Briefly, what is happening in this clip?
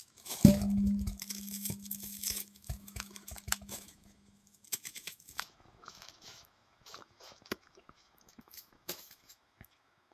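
Raisins being sorted by hand on a round metal tray: scattered small clicks and rustles as they are pushed about.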